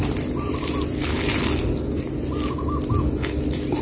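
A bird calling in the background: short notes on one pitch, given in small groups of two to four, a few times over.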